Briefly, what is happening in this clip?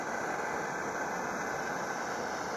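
Restored brass gas blowtorch burning, its blue flame giving a steady hiss.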